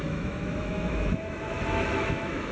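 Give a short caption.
CFL Class 2200 double-deck electric multiple unit running close past the platform and pulling away, its traction motors whining in several tones that rise slowly as it gathers speed, over a steady rumble of wheels on the rails.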